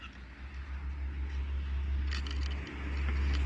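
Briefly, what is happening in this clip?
Packaging rustling and knocking as a MIG welding torch and its cable are lifted out of plastic wrapping and a cardboard insert is moved.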